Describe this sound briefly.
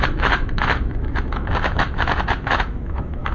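A YJ Yusu R 4x4 speed cube being turned fast by hand.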